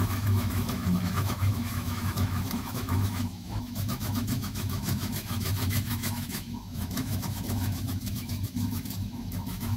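Fresh ginger rubbed back and forth on a toothed grater plate: a quick, continuous run of small rasping scrapes with brief pauses, over a steady low hum.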